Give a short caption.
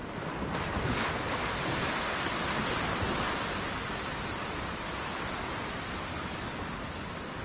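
Small waves washing in and breaking on a sandy beach, the hiss swelling and fading several times, with gusts of wind buffeting the microphone.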